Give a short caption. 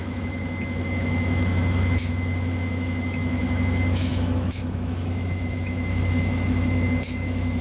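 Volvo EC210B LC excavator's diesel engine and hydraulics running steadily under load with a deep hum while it digs and lifts a bucket of sand.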